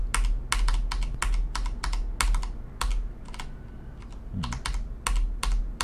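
Computer keyboard keys pressed one at a time, about three clicks a second, with a pause of about a second around the middle.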